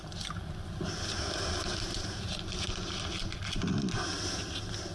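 Close mouth sounds of a man chewing and tasting something, with scattered lip-smacking clicks and a short low murmur about four seconds in.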